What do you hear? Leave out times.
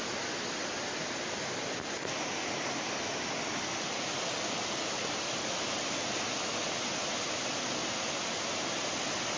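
Steady rush of water from a waterfall plunging into its pool and the stream tumbling over boulders below it.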